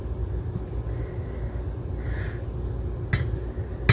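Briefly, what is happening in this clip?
A few sharp taps of a spatula against a glass measuring cup as thick melted chocolate is scraped out.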